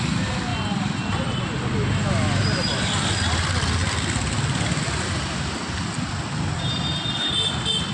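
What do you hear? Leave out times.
Busy road traffic: a city bus, scooters and motorbikes running past close by, with steady engine and road noise, and voices in the background.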